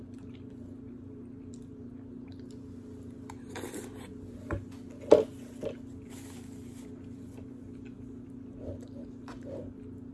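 Someone eating oatmeal with banana: chewing, and a metal spoon clicking and scraping in the bowl in a few short sharp strokes, the loudest a little over halfway through. A steady low hum runs underneath.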